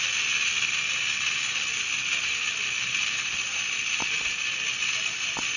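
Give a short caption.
Clockwork motor of a tin wind-up toy robot running, a steady high whirr of fast clicking gears that slowly grows quieter as the spring runs down.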